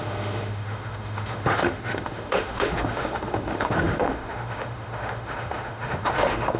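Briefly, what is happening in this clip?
Ratchet wrench with an 8 mm socket clicking in quick runs as it loosens worm-gear hose clamps on an engine intake pipe.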